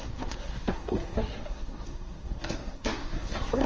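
A series of light knocks and clunks from an 1852 Washington cast-iron hand press being worked by hand, over a steady low hum.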